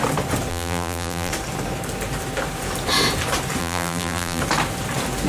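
Low room noise of a quiet press room with a faint steady hum, broken by a few soft brief rustles or clicks, one a little past the middle and another near the end.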